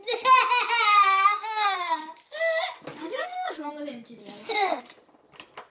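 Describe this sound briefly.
A young boy laughing and squealing in a string of short high-pitched bursts.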